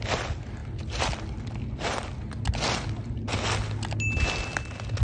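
Footsteps crunching through a deep layer of dry fallen leaves at a steady walking pace, about one step a second.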